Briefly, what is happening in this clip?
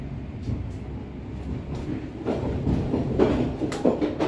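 Passenger train's wheels rolling slowly over rail joints and station points, a low rumble with separate clacks.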